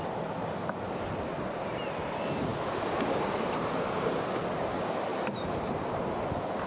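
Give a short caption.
Steady rush of wind on the microphone mixed with moving sea water around a boat, with a couple of faint clicks.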